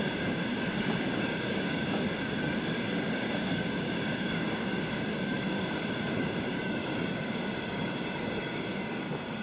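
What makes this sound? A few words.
freight train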